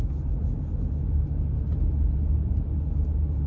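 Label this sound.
car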